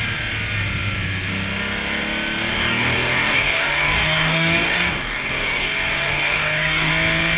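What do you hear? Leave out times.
Porsche Cayman race car's engine under hard acceleration, revs climbing and dropping sharply at each upshift, holding high for a long stretch.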